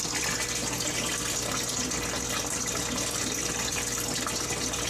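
Aquarium overflow water gushing steadily down into a drain tank, a continuous pouring rush. The overflow is draining freely now that a jiggle has started the flow.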